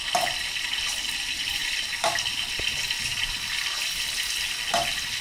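Minced garlic and chopped hot red pepper frying in hot vegetable oil in a frying pan, a steady gentle sizzle. A metal spoon knocks against the pan three times as it stirs.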